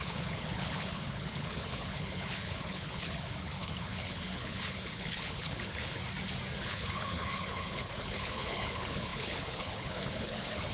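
Outdoor ambience: a steady low rumble with short high chirps every second or so and a few faint clicks.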